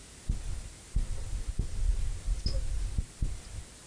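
Irregular dull low knocks and bumps, about seven, from a circuit board and tools being handled on a workbench while capacitors are fitted, with a small sharp tick near the middle.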